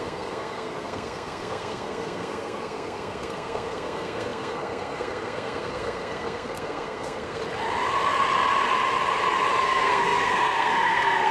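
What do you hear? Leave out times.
E657 series electric train rolling slowly past on the rails with a steady running rumble.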